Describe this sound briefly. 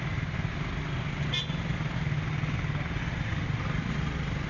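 Motorcycle and car engines running in slow, congested street traffic, a steady low hum.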